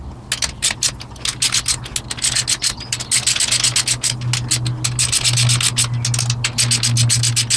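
Hand ratchet clicking in quick runs as bolts on top of a cylinder head are run down just to resistance. A steady low hum comes in about three seconds in.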